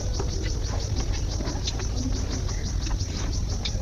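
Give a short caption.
A steady, high-pitched, rapidly pulsing insect trill runs throughout. Faint chewing and fingers picking rice off a banana leaf come through now and then.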